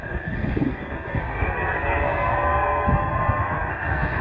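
Distant Airbus A320 jet engines (CFM56 turbofans) spooling up for takeoff: a rising whine of several tones that climbs for about two seconds and then holds steady at takeoff thrust.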